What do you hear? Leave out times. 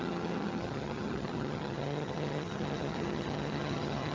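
Vehicle engine running under load on a steep climb.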